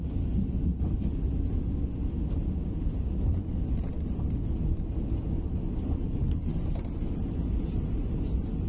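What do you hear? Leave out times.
Cabin noise inside a moving KamAZ-6282 electric bus: a steady, loud low rumble of tyres and road as it drives along at speed.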